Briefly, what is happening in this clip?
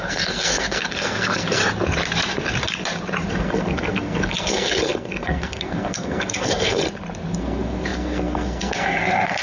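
Close-miked eating: chewing and wet mouth sounds with many short crisp clicks, over a steady low hum.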